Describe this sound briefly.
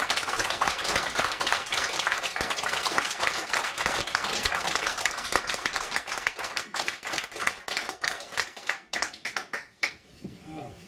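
Small audience applauding.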